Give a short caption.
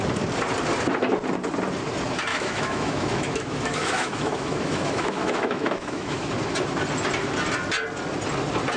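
Cab noise of a narrow-gauge steam locomotive under way: the engine and wheels on the track run as a steady, loud, dense clatter.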